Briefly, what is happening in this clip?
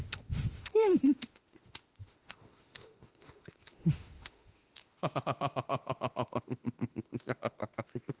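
A man chewing a mouthful of grilled spicy pork close to a microphone, with wet mouth clicks.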